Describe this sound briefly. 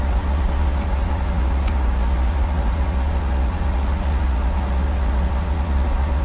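A steady low machine hum with a few faint steady tones above it, unchanging throughout.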